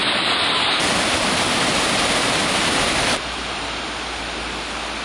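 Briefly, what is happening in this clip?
Waterfall water rushing down rock as a steady, loud hiss of falling water.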